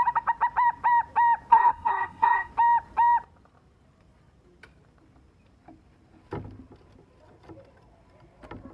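Silver-form perkutut (zebra dove) cooing: a rapid run of about a dozen clear, evenly pitched notes lasting three and a half seconds, then stopping. A few faint knocks follow.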